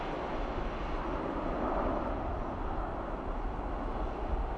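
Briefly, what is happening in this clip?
Twin CFM56 jet engines of an Airbus A320-214 running steadily at taxi power as the airliner taxis, a continuous rushing drone.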